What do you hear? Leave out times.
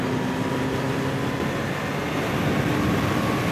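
Kawasaki Z H2 SE's supercharged inline-four pulling away and accelerating.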